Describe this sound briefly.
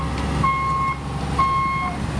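Hitachi EX200LC-5 excavator's Isuzu six-cylinder diesel running.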